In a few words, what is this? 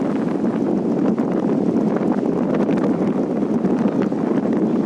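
wind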